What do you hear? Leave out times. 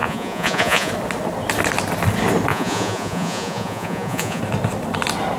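A sheet of paper being folded and creased flat by hand on a tabletop: faint, scattered crinkles and light taps.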